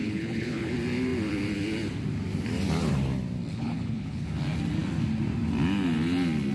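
Several motocross bike engines racing, their pitch rising and falling again and again as the riders open and close the throttle.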